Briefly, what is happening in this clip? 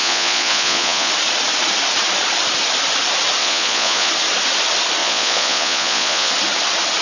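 Shallow rocky mountain stream rushing steadily over stones, with a few faint splashes and knocks from footsteps wading in the water.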